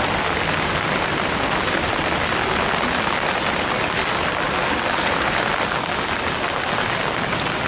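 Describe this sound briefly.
Heavy rain pouring steadily onto rocks and the water of a sea lion pool, an even hiss with no breaks.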